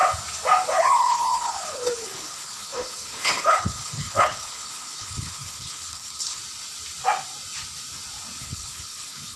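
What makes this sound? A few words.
truck tyre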